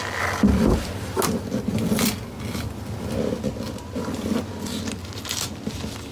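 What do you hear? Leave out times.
Gloved hands peeling a plastic tear-off seal from the top of a paint can.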